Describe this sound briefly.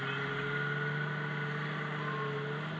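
A car engine accelerating.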